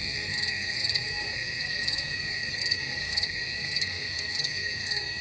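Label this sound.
cricket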